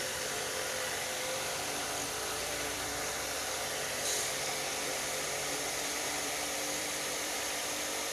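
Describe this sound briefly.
Steady mechanical hum with several held tones over a haze of background noise, picked up by a phone's microphone.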